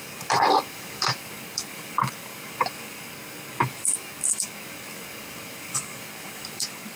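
Small metal parts of a partly disassembled ABUS C83N lock cylinder clicking and clinking as they are handled, with a short clatter about half a second in as a piece is set down on a desk mat, then scattered light clicks.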